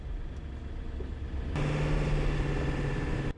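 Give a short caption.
Ford E350 4x4 van's diesel engine running as the van drives, in spliced sections that cut in and out abruptly, the engine pitch shifting from one section to the next.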